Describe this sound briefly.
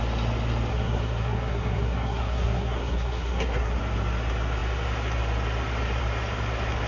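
Diesel engines of heavy earthmoving machines running steadily, with a low drone.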